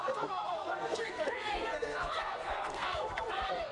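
Several people shouting over one another in a heated quarrel in Italian.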